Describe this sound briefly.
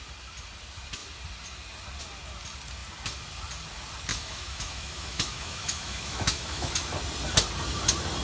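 GWR Hall class 4-6-0 steam locomotive approaching and passing with its train, the hiss of steam and the rumble of the engine growing steadily louder.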